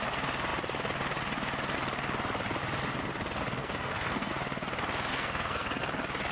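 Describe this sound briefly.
Turbine helicopter (a single-engine AS350 A-Star) running on the ground with its main rotor turning, a loud, steady whine and rotor beat, with the rotor wash rushing across the microphone.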